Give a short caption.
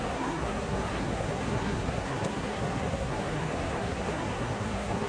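Steady rush of flowing river water, an even wash with no breaks.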